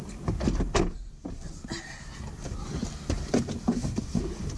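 Clunks, knocks and rustling of people climbing into a Tesla Model S and settling into the seats, with a low rumble underneath.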